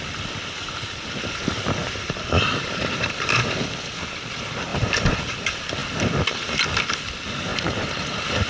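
Waves washing against a rocky shoreline and wind on the microphone, a steady hiss, with a string of irregular clicks and knocks in the middle few seconds.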